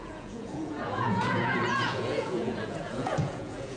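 Footballers shouting and calling to each other across the pitch, with a single sharp thump about three seconds in.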